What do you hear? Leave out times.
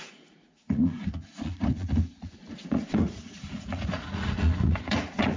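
Hand-tool work on the painted metal bucket of a vintage hand-crank ice cream maker.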